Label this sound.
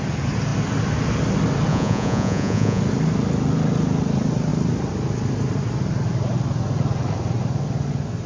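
vehicle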